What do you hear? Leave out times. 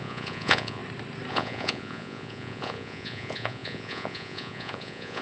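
Ratchet wrench on a long socket extension clicking in short, irregular runs as the EGR valve's mounting bolts are worked loose, over a faint steady hum.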